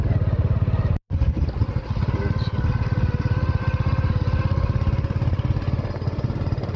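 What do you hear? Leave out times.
Small single-cylinder motorcycle engine running steadily under way, heard from on the bike.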